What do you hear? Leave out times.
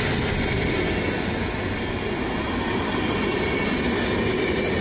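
Passenger coaches of a departing PKP Intercity train rolling past close by.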